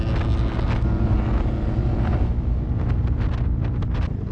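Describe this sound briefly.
Motorcycle engines on the road with wind on the microphone.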